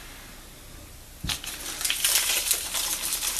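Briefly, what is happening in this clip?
Plastic string cheese wrappers crinkling as they are handled and pulled open by hand.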